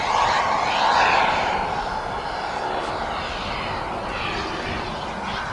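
A Kingtech K-160G2 turbine powering a TopRC Aspire model jet in flight makes a steady jet rush with a whine that glides in pitch. It swells about half a second in, then slowly eases off as the jet moves away.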